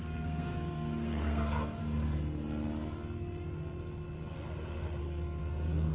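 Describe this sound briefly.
700-size Goblin RC helicopter flying: a steady rotor and motor tone whose pitch sweeps up and down several times as it passes and turns.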